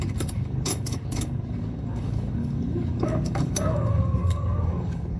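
Steel bracket pieces and bolts clinking and knocking together as they are handled and fitted by hand, with a cluster of sharp clicks in the first second and a half.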